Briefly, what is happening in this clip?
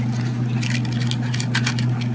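Small cardboard matchbox handled and its drawer slid open: soft scrapes and scattered light clicks.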